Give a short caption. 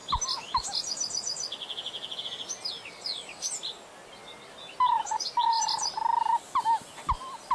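Several birds calling at once.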